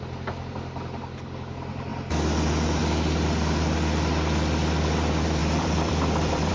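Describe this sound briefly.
Cessna 172M's four-cylinder Lycoming piston engine and propeller running, heard from inside the cabin while the aircraft rolls on a grass airfield.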